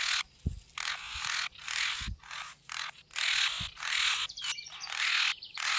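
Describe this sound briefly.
A bird calling harshly and repeatedly, a dozen or so short noisy cries with brief gaps between them. A few low thuds are heard among them.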